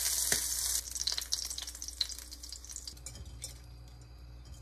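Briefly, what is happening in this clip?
Shrimp frying in hot olive oil in a small square pan.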